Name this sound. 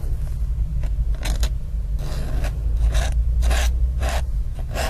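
dip pen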